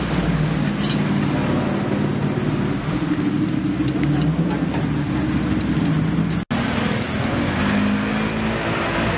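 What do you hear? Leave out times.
Street traffic ambience: vehicle engines running and road noise, steady throughout.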